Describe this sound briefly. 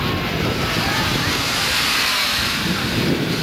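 Racing motorcycle engines running at speed as bikes go past on the track. The sound comes in several waves that swell and fade, with wind buffeting the microphone.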